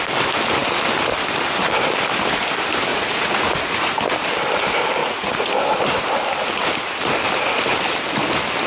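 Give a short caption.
Footsteps on a wet forest dirt trail, soft and irregular, with a few scattered light clicks over a steady soft hiss.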